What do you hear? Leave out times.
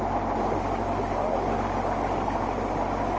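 Small river boat's motor running steadily, with water washing along the hull as the boat moves.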